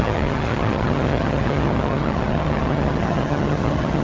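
Ocean surf breaking and washing through the shallows as a steady rush, with a low wind rumble on the microphone.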